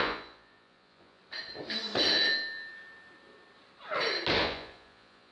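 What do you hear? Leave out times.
A loaded barbell with bumper plates hitting the lifting platform again and again.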